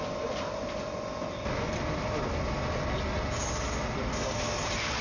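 Steady low machinery rumble with a constant hum through it. The sound changes abruptly about one and a half seconds in, and the rumble becomes heavier.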